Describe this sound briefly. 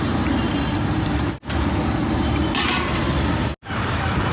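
Steady outdoor street noise broken into short segments with brief dropouts.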